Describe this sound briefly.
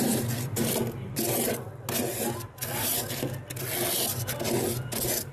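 Kitchen knife blade scraping thick, soft frost from the walls of a freezer compartment in rapid, repeated strokes.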